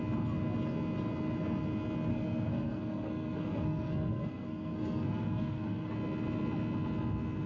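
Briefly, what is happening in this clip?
Jet airliner's turbofan engines running at climb thrust just after takeoff, heard inside the cabin: a steady, loud rumble with a hum of several fixed tones over it.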